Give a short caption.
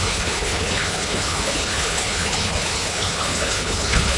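Steady hissing background noise, with a few faint clicks and rustles.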